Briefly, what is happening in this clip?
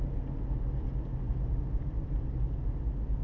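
A car driving slowly on a paved road: a steady low rumble of engine and tyre noise, with the engine note wavering slightly.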